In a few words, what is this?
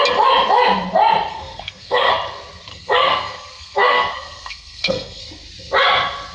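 dog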